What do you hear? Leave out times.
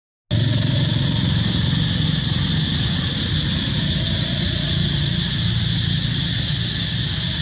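Steady outdoor background noise, a loud high hiss over a low rumble, with no monkey calls heard.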